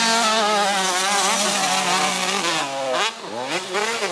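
Motocross bike engine held at high revs, then dropping off about three seconds in and revving back up in short rises and falls.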